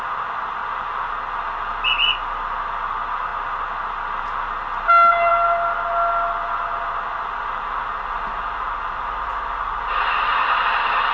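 Factory DCC sound decoder of a Roco E444R electric locomotive model playing through its small onboard speaker: a steady standing hiss of the locomotive's equipment, a short high chirp about two seconds in, then one horn blast about five seconds in that lasts about a second and a half. Near the end the hiss grows louder.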